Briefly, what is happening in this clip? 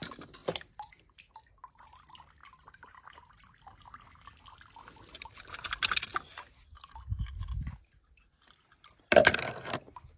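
Swimming-pool water splashing and pouring as a pool skimmer net is moved through the water.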